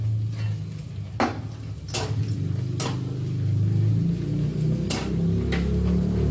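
A metal spoon clinking and scraping against a frying pan about six times while kerupuk crackers fry in oil, over a low steady hum that grows louder toward the end.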